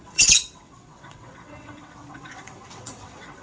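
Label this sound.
lovebird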